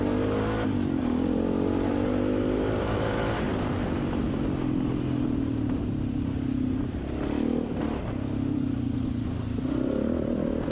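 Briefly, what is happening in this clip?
Honda Foreman ATV's single-cylinder engine running under way, its note rising and falling again and again with the throttle.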